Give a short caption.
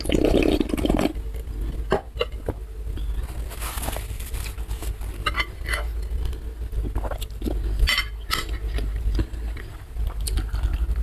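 Close-up eating sounds.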